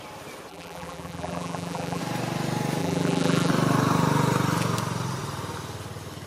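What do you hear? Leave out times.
A motor vehicle passing by.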